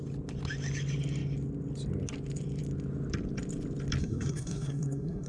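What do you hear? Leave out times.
Baitcasting reel being cranked to retrieve a lure, with scattered sharp clicks and light scrapes of hands and rod handling, over a steady low hum.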